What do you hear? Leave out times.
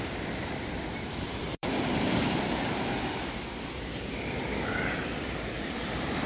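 Ocean surf.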